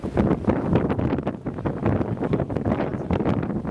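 Wind blowing on the microphone, an uneven rumbling noise that rises and falls.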